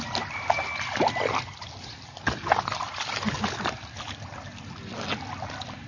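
Shallow muddy water splashing and trickling as hands scoop and grope through it, with a few short sharp knocks.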